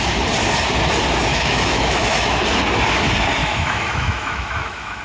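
Meitetsu 9500 series electric train running through a station without stopping. The wheels clatter over the rail joints, loudest about two and a half seconds in as the cars pass, then fading as the train runs away.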